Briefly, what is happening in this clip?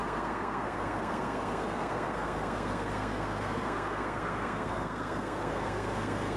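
Steady rushing of water pouring down a canal lock's stepped overflow weir, with a low steady engine hum from construction machinery under it.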